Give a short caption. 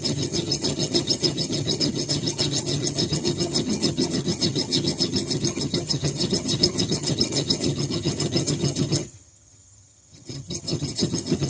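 Small flat hand file rasping back and forth across a tiny metal screw blank clamped in a brass screw holder.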